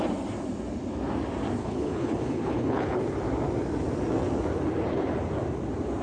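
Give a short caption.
Jet engines of display aircraft flying in formation overhead.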